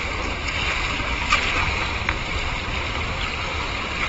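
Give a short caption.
Choppy sea water sloshing around a kayak and surf washing over rocks, a steady rushing hiss with a low rumble underneath and occasional sharp splashes.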